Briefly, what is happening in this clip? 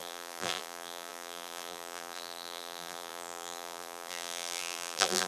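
A fly buzzing near the microphone in a quiet forest.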